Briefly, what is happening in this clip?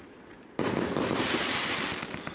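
A 188-shot fireworks cake firing.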